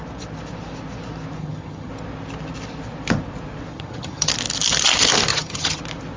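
A foil trading-card pack torn open by hand, a brief tearing and crinkling of the wrapper lasting about a second and a half. Before it come faint ticks of cards being thumbed through and a single sharp click.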